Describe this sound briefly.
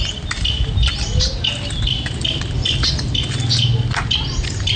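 Small birds chirping busily, a quick string of short high chirps, over a low rumble.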